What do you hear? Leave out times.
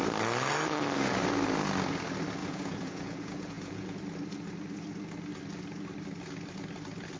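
Six-cylinder 4.25-litre Bentley engine running and being revved with the throttle.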